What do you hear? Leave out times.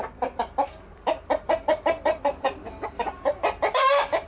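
Flock of domestic hens and roosters clucking in quick repeated runs, with a few short, louder calls standing out among them.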